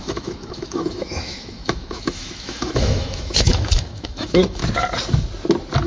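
Plastic glove-box fittings under a car dashboard being handled and pushed into place: scattered light clicks and rubbing, with two loud knocks a little after halfway and a few short squeaks after them.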